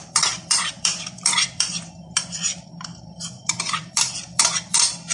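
Slotted metal spatula stirring milk in a stainless steel saucepan, clicking and scraping against the pot about two to three times a second, as the yogurt starter is mixed in.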